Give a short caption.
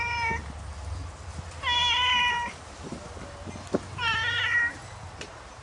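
Siamese cat meowing repeatedly.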